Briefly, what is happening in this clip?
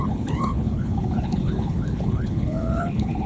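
Baby monkeys giving short, high squeaky cries.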